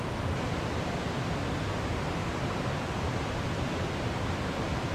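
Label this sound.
stream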